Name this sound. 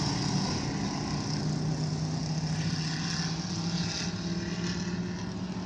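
race car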